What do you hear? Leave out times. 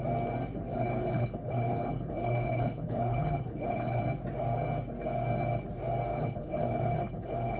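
Electrolux LT12F 12 kg top-load washing machine agitating.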